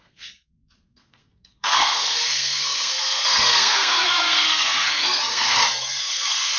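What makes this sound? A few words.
biscuit joiner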